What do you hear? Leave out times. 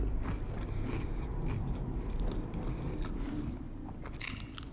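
Close-miked eating: biting into and chewing cheese-stuffed bread with a baked crust, with scattered crunches and crackles.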